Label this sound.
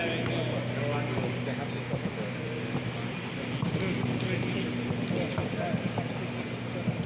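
football kick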